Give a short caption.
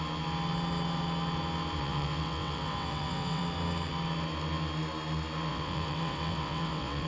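Engine and propeller of a quarter-scale RC biplane running steadily in flight, heard up close from a camera mounted on the plane.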